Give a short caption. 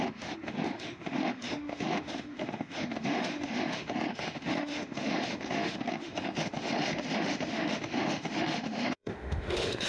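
Irregular rubbing and scraping as a plastic and glass electric food chopper is handled.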